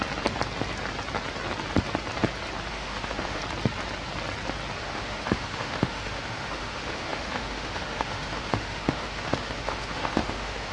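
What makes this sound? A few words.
rain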